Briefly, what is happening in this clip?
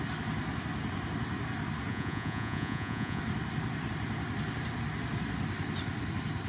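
Steady low rumbling background noise with faint short chirps throughout.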